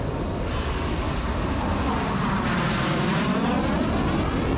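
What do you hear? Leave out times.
Fighter jet engine passing by.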